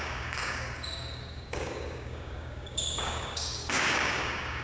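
Jai alai pelota striking the walls and floor of the court during a rally: four sharp cracks, each ringing out in the hall, the last the loudest.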